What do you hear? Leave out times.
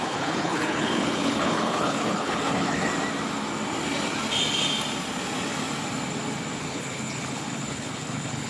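Steady engine or traffic noise, with a few faint short high squeals.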